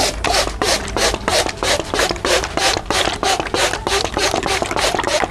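Hand-pumped plastic spray bottle spritzing water onto the hair in quick repeated squirts, about three hissing spritzes a second.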